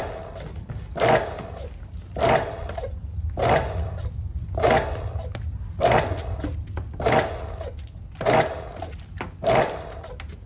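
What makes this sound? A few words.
water pump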